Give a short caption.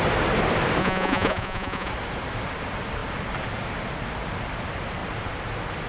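Mountain stream cascading over boulders in small waterfalls: a steady rush of water.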